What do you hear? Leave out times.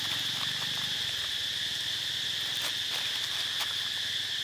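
Steady chorus of insects, a constant high-pitched drone that holds an even level throughout, with a few faint clicks.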